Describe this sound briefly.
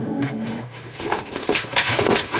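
A kitten batting a small hollow plastic ball around a cardboard box: irregular rattling clicks and knocks of the ball and scrabbling on the cardboard, with quiet gaps between bouts.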